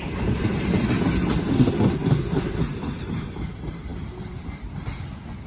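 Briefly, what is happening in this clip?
Freight train wagons rolling past on the track.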